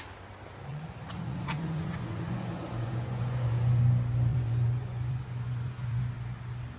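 A vehicle engine's low rumble comes in about half a second in, grows louder to a peak near the middle, then eases back toward the end.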